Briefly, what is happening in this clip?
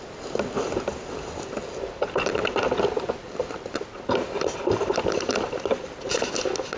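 Irregular rustling, scraping and knocking as the rifle is carried and handled through undergrowth, picked up close by the scope-mounted camera's microphone.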